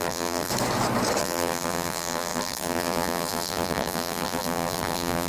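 Light handling of the reel's paper and plastic accessories, a sticker sheet and its envelope, with soft rustles and a few faint clicks. The sharpest click comes about two and a half seconds in.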